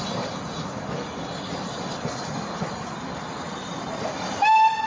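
Coaches of a train rolling steadily away, then about four and a half seconds in a steam locomotive's whistle sounds, one loud, long, steady note that carries on.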